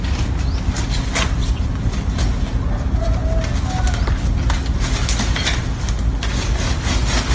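Pruning saw on a long bamboo pole rasping against a mango branch overhead: irregular scrapes and clicks that come thicker and faster near the end. A couple of short chirps about two and a half to three and a half seconds in.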